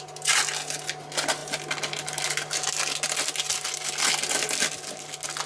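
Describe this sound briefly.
Hands assembling a burger on a wooden cutting board.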